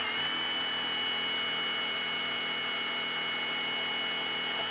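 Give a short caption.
Motor-driven hydraulic torque-wrench pump running under load as it pressurizes an Enerpac S1500X hydraulic torque wrench toward a 4,000 PSI starting pressure, a steady whine.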